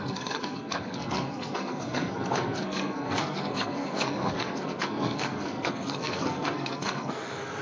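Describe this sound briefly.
BigDog quadruped robot's small two-stroke engine buzzing loudly, its pitch wobbling rhythmically with the gait.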